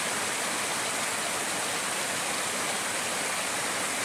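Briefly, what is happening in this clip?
Steady rushing of flowing river water, an even hiss strongest in the high range that never changes.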